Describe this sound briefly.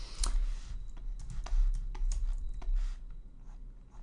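Pen stylus scratching and tapping on a graphics tablet in a run of short, irregular strokes with a few clicks, over a low electrical hum.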